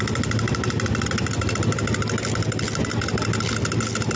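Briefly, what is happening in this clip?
Wind-up clockwork toys chattering.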